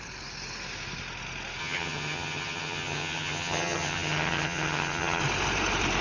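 A motor vehicle's engine running steadily, growing louder as it comes closer.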